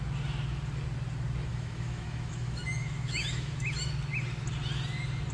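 A bird calling in a series of short chirps, about two a second, starting about halfway through, over a steady low hum.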